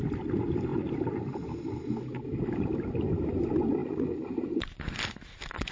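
Scuba diver's regulator exhaust bubbles heard underwater: a loud, dense, low bubbling rumble. About five seconds in it stops abruptly and gives way to a few sharp knocks in open air.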